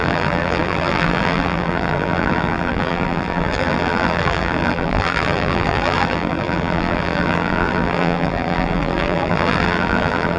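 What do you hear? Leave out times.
Wind and water rushing past a small trimaran sailing in choppy sea.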